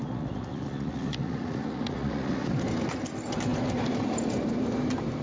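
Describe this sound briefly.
Small car's engine and road noise heard inside the cabin.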